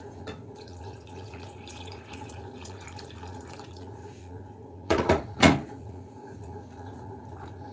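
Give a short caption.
Water poured from an electric kettle into a bowl of flour, a steady trickling pour.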